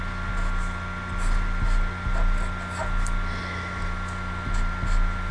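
Sharpie fine-point marker writing on paper: faint, short scratchy strokes over a low steady hum.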